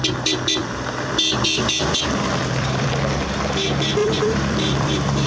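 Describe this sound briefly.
A convoy of 4x4 off-road pickup trucks approaching on gravel.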